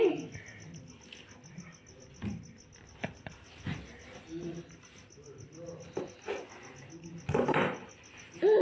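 A faint, high chirp from an insect pulses evenly throughout, with a few soft clicks in between. About three-quarters of the way in there is a short breathy burst, and just before the end a young child's voice rises in a high-pitched sound.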